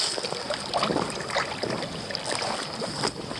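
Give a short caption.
Wirehaired vizsla wading into a pond and swimming, with irregular water splashing and sloshing around the dog.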